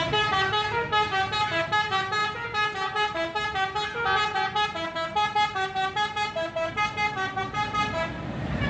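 Telolet Basuri multi-tone air horn on a tour bus playing a quick tune of stepped notes for about eight seconds. A low rumble follows near the end as the bus drives past.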